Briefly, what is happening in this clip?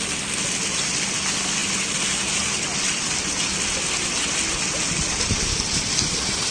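Fountain water running and trickling steadily into its pool.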